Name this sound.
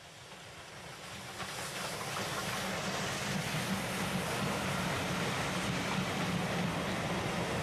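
passenger train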